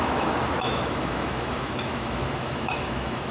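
Metal cutlery clinking against a plate as food is scooped up: a few light, scattered clinks, the sharpest about half a second in and about two and a half seconds in.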